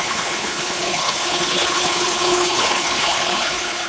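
Cooling fans of running HPE ProLiant DL580 Gen9 rack servers: a steady whir with a faint hum in it.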